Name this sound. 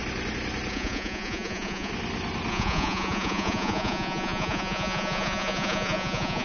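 tractor engine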